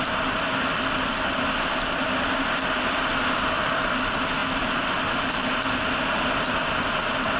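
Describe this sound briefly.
Motorcycle cruising at a steady motorway speed on a wet road: a constant engine drone mixed with wind and tyre noise, with faint scattered ticks.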